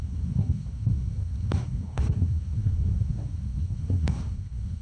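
Wind buffeting a handheld phone's microphone: a steady low rumble, with handling clicks from the phone, a pair of sharp clicks about half a second apart and another about two seconds later.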